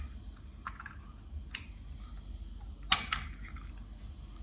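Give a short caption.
Plastic clicks and snaps from a wireless doorbell's plastic casing being pried open by hand.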